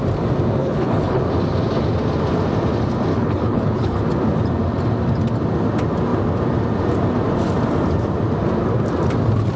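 Steady road and engine noise of a car at highway speed, heard from inside the cabin: an even, low rumble of tyres on the road that holds level throughout.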